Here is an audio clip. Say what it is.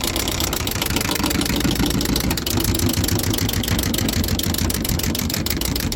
Sound effects > Objects / House appliances
TOYMech-Samsung Galaxy Smartphone, MCU Wind Up Toy Clacking Nicholas Judy TDC
A wind-up toy clacking.
clack, Phone-recording